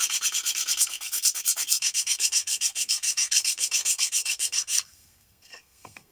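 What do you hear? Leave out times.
A stone flake scraping along an animal leg bone, shaving it down to shape a dagger blade.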